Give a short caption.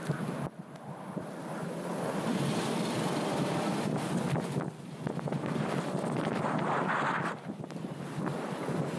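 Wind rushing over the microphone of a camera mounted on the outside of a Land Rover LR3 as it drives and slides on snow-covered ice, with tyre and snow-spray noise mixed in. The rushing swells and drops several times, with short lulls.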